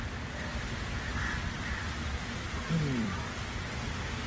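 Steady background hiss of outdoor ambience, with a brief falling sound about three seconds in.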